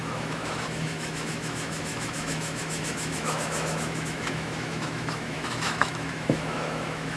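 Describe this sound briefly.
A pen writing on paper in quick, repeated scratchy strokes over a steady low hum.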